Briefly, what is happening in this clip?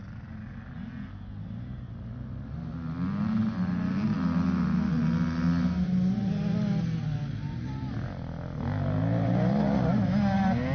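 Off-road motorcycle engines revving and passing on a dirt track, the pitch rising and falling with each throttle change.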